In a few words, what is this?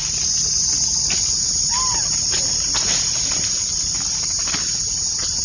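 insects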